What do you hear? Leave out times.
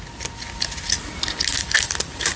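Plastic bags and cellophane packaging crinkling as they are handled and dug through, in bursts with short pauses.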